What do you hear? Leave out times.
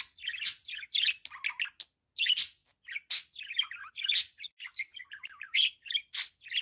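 Budgerigar warbling: a continuous stream of fast chattering chirps, squeaks and sharp clicks without a break.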